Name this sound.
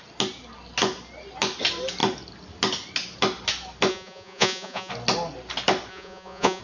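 hammer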